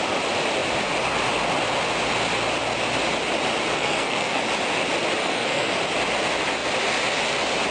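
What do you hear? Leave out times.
Heavy typhoon rain and wind pouring down steadily, an even, unbroken rushing hiss with no let-up.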